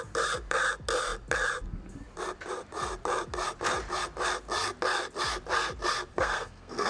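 Pocket wire saw drawn back and forth through a dry tree branch: fast rasping strokes, about four a second, with a short pause about one and a half seconds in.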